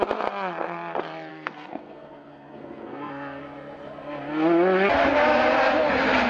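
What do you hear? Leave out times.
Sport prototype race car's engine revving hard, its pitch climbing and falling again and again as the car accelerates and lifts between the cone chicanes.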